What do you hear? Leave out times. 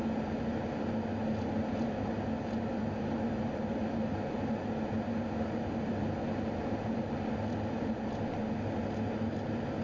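Steady drone of engine and airflow noise inside a KC-135 tanker's boom-operator compartment in level flight, with a constant low hum running under a rushing noise.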